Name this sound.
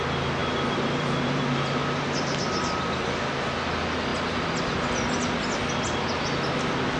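traffic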